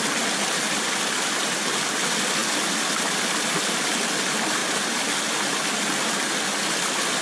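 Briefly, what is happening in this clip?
Small mountain stream tumbling over rocks in a short cascade: a steady rush of running water.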